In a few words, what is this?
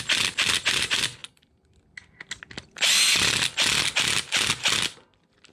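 impact driver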